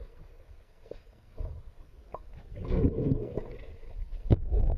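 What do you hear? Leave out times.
Muffled water noise picked up by a camera held underwater: irregular low rumbling and sloshing surges as it moves through the water.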